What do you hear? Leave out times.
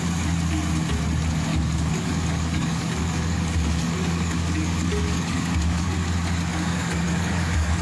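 Kubota DC-70 rice combine harvester's diesel engine and threshing machinery running steadily while cutting rice, a continuous low drone with a rushing hiss over it.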